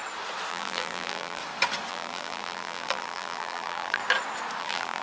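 Socket wrench on car wheel bolts as the wheel is bolted back on: a few light, scattered clicks, two of them close together about four seconds in, over a steady low hiss.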